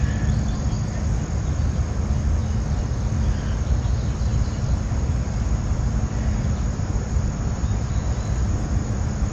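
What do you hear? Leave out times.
Crickets trilling steadily, with a few faint short bird chirps scattered through.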